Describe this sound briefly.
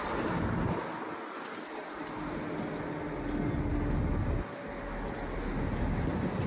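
Ride noise of a moving city bus heard from inside the cabin: a deep engine and road rumble that swells and eases.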